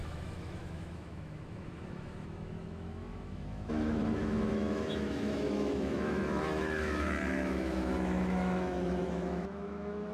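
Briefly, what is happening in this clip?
Sport motorcycle engines revving hard and passing one after another, their pitch climbing through the gears and falling away as they go by. The sound changes abruptly several times where separate passes are cut together.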